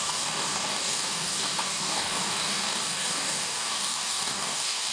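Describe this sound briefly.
Oxy-fuel cutting torch hissing steadily as its oxygen jet cuts through a steel angle section, blowing out molten metal and sparks.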